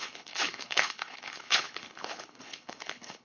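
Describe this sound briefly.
Plastic wrapper of a baseball card pack being torn open and crinkled.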